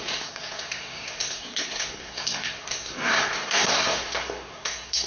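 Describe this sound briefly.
Plastic packaging crinkling and rustling as a plastic-wrapped stack of instruction manuals is handled.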